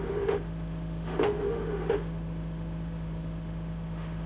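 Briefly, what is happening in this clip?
Rotary-dial telephone being dialled: several short spells of clicking as the dial spins back after each digit, over a steady low hum. Some handling clatter of the phone comes first.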